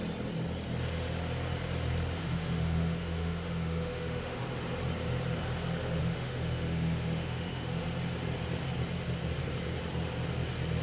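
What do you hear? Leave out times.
Suzuki GSX-R1000R's inline-four engine idling steadily.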